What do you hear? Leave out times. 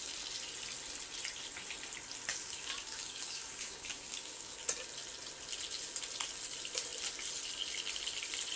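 Catla fish steaks sizzling and crackling in hot oil in a non-stick wok, a steady high hiss.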